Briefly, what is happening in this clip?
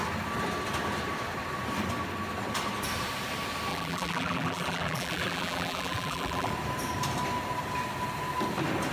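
Automatic net-weight oil filling machine for 18 L buckets running.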